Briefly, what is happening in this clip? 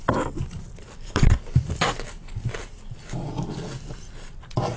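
Close-up eating sounds: chewing a mouthful of noodle salad, with utensils clicking and scraping as the salad is mixed on the tray.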